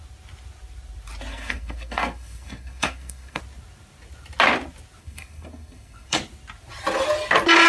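A wooden folding director's chair being handled: several sharp wooden knocks and clacks as the frame is tilted and shifted. Near the end comes a longer, louder scrape as the chair is set back down on the concrete floor.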